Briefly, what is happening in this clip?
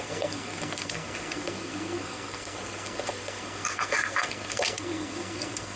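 Metal tweezers and a resistor's wire leads clicking and tapping against a printed circuit board as a through-hole resistor is fitted into its holes.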